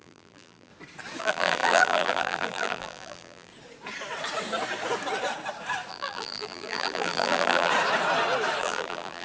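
Audience laughter: about a second of near silence, then laughter swelling, dipping briefly about three and a half seconds in, and building again to a louder peak before fading near the end.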